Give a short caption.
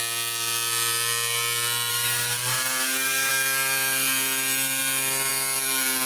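PEQD-200E dot peen marking machine engraving a metal plate, its stylus pin hammering so fast that it makes a continuous buzz.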